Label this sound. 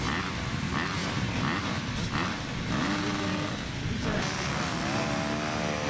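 motorcycle engine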